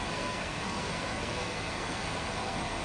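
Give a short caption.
Fire trucks' engines running steadily: a constant, even drone with a faint steady whine over it.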